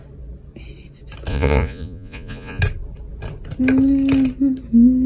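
A quick run of small clicks and rattles as makeup items are handled. Then, from about three and a half seconds in, a woman hums a few short held notes.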